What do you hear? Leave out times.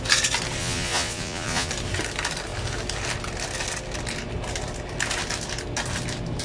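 Plastic courier pouch and bubble wrap crinkling and rustling as a parcel is opened and unwrapped by hand: a continuous run of irregular crackles with a few louder bursts.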